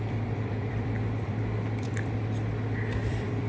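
Someone chewing food, with a few faint clicks of a fork on a plate, over a steady low hum.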